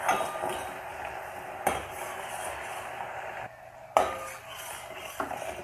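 Steel ladle stirring boiling sugar syrup in a stainless steel pan, clinking sharply against the pan several times, the loudest clink about four seconds in. Under the clinks runs a steady bubbling hiss from the boiling syrup.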